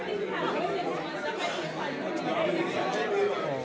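Chatter of many overlapping voices in a crowded, echoing shop, with no single voice standing out.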